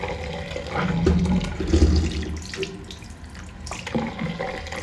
Sound effects > Natural elements and explosions
WATRMvmt water movement glass MPA FCS2
water being moved in a glass
manipulated, water